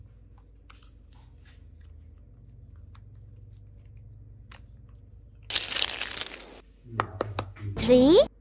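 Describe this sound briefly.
Hands handling a plastic toy case and modeling clay.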